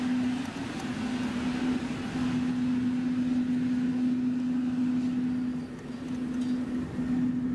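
Steady hum of building machinery in a mechanical room: a constant drone with one unchanging tone under a broad rushing noise.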